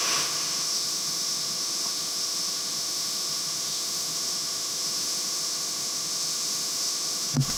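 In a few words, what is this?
snake strike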